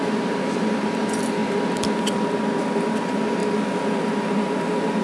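Steady room hum and hiss with a faint constant tone, and a couple of faint sharp clicks about two seconds in.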